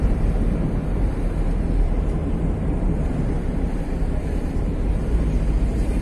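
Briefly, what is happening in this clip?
A car driving at steady speed, heard from inside the cabin: a continuous low rumble of road and engine noise.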